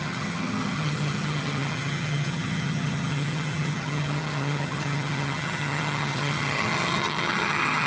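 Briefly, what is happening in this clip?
A motor vehicle's engine running with its pitch shifting.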